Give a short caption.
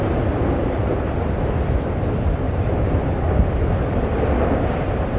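Steady, deep rumbling roar of an erupting volcano, an even, unpitched noise that stays much the same throughout.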